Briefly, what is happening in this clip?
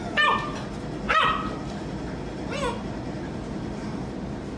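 Eight-week-old yellow Labrador Retriever puppies whimpering, with faint whines rising and falling in pitch.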